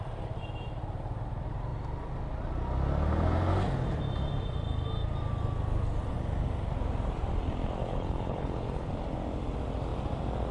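Motorcycle engine running while riding in traffic, over steady low road and wind rumble. About two and a half seconds in, the engine rises in pitch as the bike accelerates.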